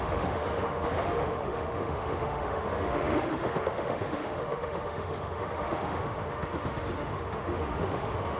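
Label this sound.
passenger train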